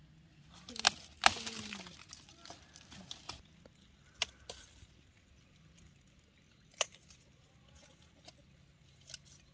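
Pepper stems snapping as peppers are picked by hand off the plants, with leaves rustling: two loud snaps a second or two in, then scattered single snaps.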